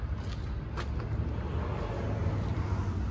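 Ford F550's 6.7-litre Power Stroke diesel idling: a steady low rumble, with a few faint ticks over it.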